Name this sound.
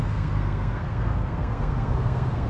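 car engine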